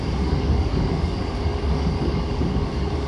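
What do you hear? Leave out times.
Running sound of a JR East E233-7000 series electric train (Mitsubishi IGBT inverter), heard inside the passenger car: a steady low rumble of wheels on rail with a constant hum, running at a steady speed.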